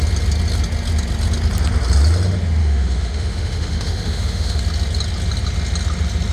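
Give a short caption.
Yellow C3 Corvette's V8 exhaust rumbling low at idle as the car rolls slowly by.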